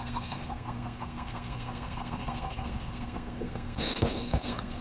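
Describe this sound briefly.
Pencil scratching on paper in faint strokes.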